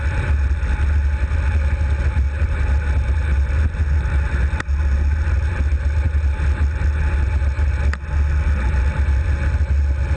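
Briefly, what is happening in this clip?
Loud, steady wind buffeting on the microphone of a handlebar-mounted GoPro HD2 on a road bike, a deep rumble with a hiss over it, along with the rumble of the tyres on the tarmac.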